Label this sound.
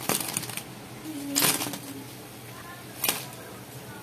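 tongs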